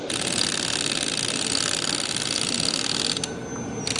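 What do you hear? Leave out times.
Cordless drill running against the case of a clock radio.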